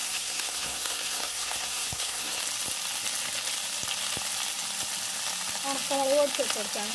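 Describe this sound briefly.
Chopped bilimbi (orkaapuli) sizzling in hot coconut oil in an iron kadai, a steady crackling hiss with small spattering pops.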